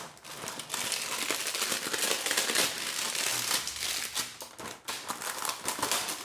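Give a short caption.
Wrappers and packaging of surprise eggs and candies crinkling and crunching as they are handled and torn open, in long runs with short pauses.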